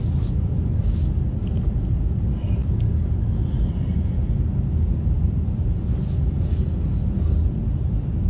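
Steady low hum of room noise, with faint, scattered soft rustles of a gloved hand sifting through dry worm-bin material.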